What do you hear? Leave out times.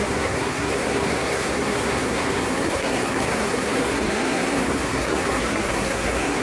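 Heavy rain pouring and floodwater rushing along a street curb: a steady, unbroken wash of noise.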